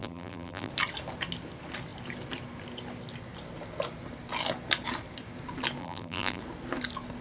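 Close-miked chewing of crispy fried chicken skin: irregular crisp crunches and wet mouth sounds.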